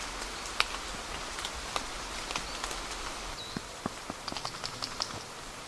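Rain in a forest: an even soft wash of rain with scattered drops pattering and ticking irregularly, and a few faint high chirps about three and a half to four and a half seconds in.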